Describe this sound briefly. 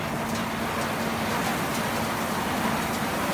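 A load of olives pouring into a mill's receiving hopper, a steady rushing patter of many small fruits landing, with a constant machine hum underneath.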